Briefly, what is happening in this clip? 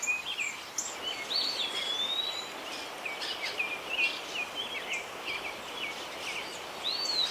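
Birds chirping and calling in quick, varied notes over the steady rush of a stream.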